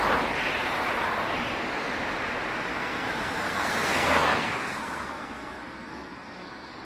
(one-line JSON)
{"title": "Rue de Frameries, Mons, Belgium - A road called hell", "date": "2017-12-02 15:00:00", "description": "Waiting for friends, I took a few time to record this road. I'm thinking about people living here. How is this possible ?", "latitude": "50.43", "longitude": "3.91", "altitude": "50", "timezone": "Europe/Brussels"}